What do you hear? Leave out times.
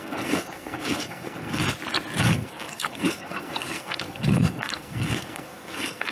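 Crisp Jazz apple being bitten and chewed close to the microphone.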